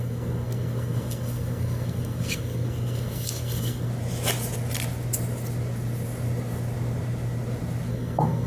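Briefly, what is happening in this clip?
Scattered sharp clicks and taps of hands handling an Apple Watch Hermès, its steel case, leather band and metal band connectors and buckle, over a steady low hum.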